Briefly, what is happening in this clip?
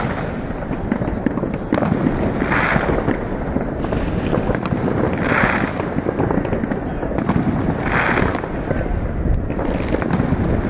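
Many fireworks going off at once: a continuous crackling and popping.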